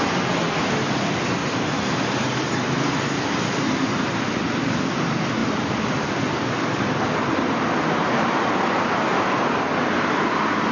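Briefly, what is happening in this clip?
Steady road traffic noise from cars passing on a busy multi-lane city road.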